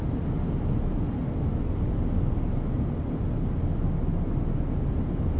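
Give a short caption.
Steady low rumbling room noise with no speech, even throughout, like ventilation or air-conditioning noise picked up by the talk's microphone.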